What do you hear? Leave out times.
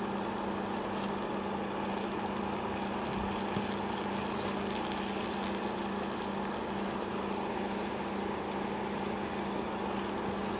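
A steady hum under a soft, even bubbling of a simmering sukiyaki pan, with a few light clicks of wooden chopsticks against a ceramic bowl.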